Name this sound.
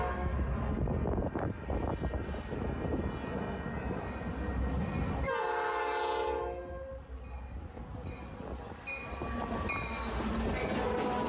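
train horn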